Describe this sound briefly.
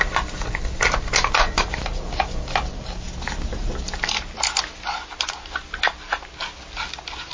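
Hard plastic toy-robot body parts clicking and knocking as they are handled and snapped back together.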